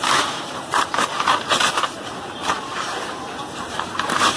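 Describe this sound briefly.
Hands digging and stirring through dry, gritty crumbled soil in a plastic tub: grainy crunching and scraping with many scattered sharp clicks of grit.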